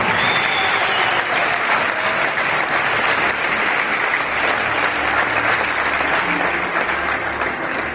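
Audience applauding, many hands clapping, dying down near the end.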